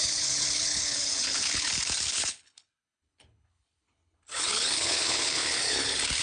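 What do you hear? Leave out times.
Cordless impact driver running screws into steel framing tubes and couplers.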